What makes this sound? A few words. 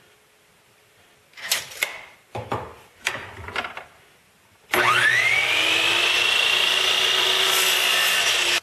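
chop saw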